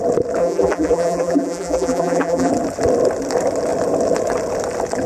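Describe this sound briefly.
Muffled underwater noise picked up by a submerged camera over a reef, a steady rush of water with scattered sharp clicks throughout.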